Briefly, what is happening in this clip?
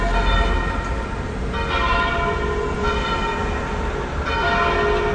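Church bells ringing from a town bell tower, heard from inside a moving car with a low road rumble underneath.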